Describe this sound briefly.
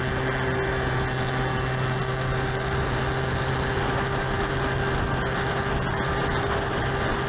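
The Park 480 brushless electric motor and three-blade propeller of an RC foam-board plane drone steadily over wind noise, as picked up by the onboard camera.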